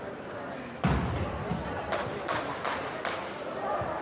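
A heavy thud about a second in, then four sharp smacks about a third of a second apart, from a Brazilian jiu-jitsu match on foam mats. Voices echo through a large hall underneath.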